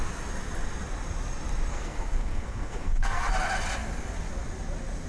Gravação feita as 11h, com um Tascam iM2 e iphone. Recorded using a Tascam Im2 and iphone.
Campinas - SP, Brazil, 17 June 2015